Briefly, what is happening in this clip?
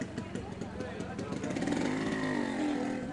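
A small motorcycle engine running steadily close by, under several people's voices talking at once.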